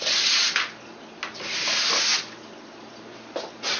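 Sanding block rubbed back and forth along a carbon fiber strip, roughing one side so glue will bond better: two loud scratchy strokes, the second the longest, then a couple of short fainter scrapes near the end.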